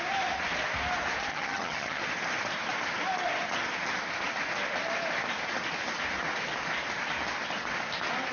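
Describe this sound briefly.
Audience applauding steadily.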